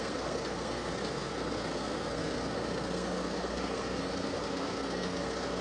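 Outboard motor of a small inflatable rescue boat running steadily under way, its hum wavering slightly in pitch.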